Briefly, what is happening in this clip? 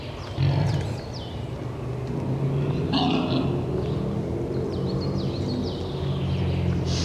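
Wild boar grunting low and almost without pause as they forage.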